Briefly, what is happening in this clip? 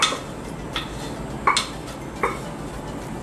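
Wooden spoon scraping thick jam out of a saucepan into a glass jar: a few scattered light knocks and scrapes, spaced irregularly.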